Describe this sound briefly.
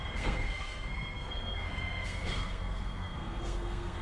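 Semi-truck manoeuvring slowly at close range: a steady low diesel engine rumble with a continuous high squeal from the trailer's wheels, broken by a few short sharp air hisses.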